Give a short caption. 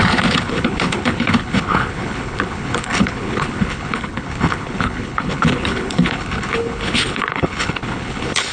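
Irregular rustling and sharp crackling clicks of a hunter on skis handling a fladry line of red cloth flags on a cord and a flag reel among snowy brush and twigs, with skis scuffing in the snow.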